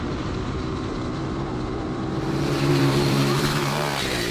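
A high-output 140cc four-speed semi-auto pit bike engine in an off-road go-kart runs hard under load, heard from onboard with wind noise. The engine note steadies around three seconds in, then drops off near the end as the kart slows, and a short falling high sound comes right at the end.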